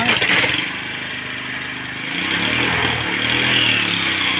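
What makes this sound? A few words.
engine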